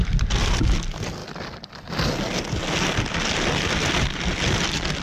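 Plastic bag holding crawfish, rustling and crinkling as it is opened and shaken. There is a brief lull about one and a half seconds in, then steady crinkling.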